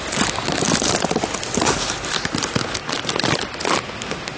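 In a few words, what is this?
rain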